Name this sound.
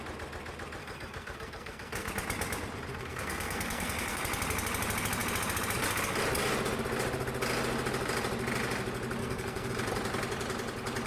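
diesel engine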